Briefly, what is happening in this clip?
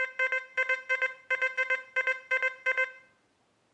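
XP Deus metal detector sounding its target tones as a test object is passed over the coil: three long runs of loud, rapidly pulsing beeps. Each run is preceded by a softer, shorter steady beep, and faint clicks fall between the runs.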